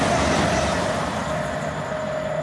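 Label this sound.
train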